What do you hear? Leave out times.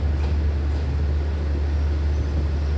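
Steady low rumble of diesel railcar engines running at a station platform, with no marked rise or fall.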